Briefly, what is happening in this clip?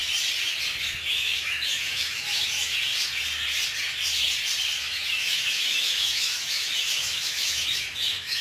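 A group of young budgerigars chattering and chirping continuously: a steady, busy twitter with no pauses.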